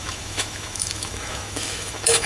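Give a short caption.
Metal fork scraping and clinking against a ceramic dinner plate.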